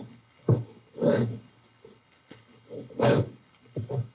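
Two short breaths through the nose, about two seconds apart, with faint pencil strokes on rough watercolour paper around them.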